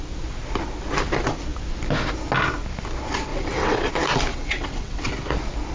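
Scissors snipping through the cardboard end of a box: a scatter of faint, short cuts and clicks, then the cardboard flap being pried open by hand.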